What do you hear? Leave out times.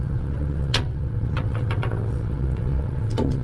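The fishing boat's engine running in a steady low drone.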